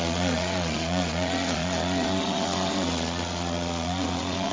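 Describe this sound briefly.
Stihl FS 90 R string trimmer's engine running at cutting speed, its pitch wavering up and down as the line cuts through tall weeds.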